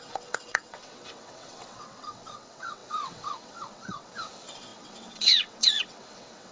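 A quick run of sharp clicks, then a string of short, falling, high squeaks from a month-old Border Collie puppy. Two louder, higher yelps come near the end.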